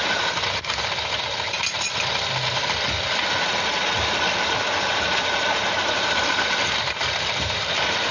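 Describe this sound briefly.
Drill press running as a twist drill bit cuts through a steel strip: a steady motor hum with a constant high whine from the bit in the metal.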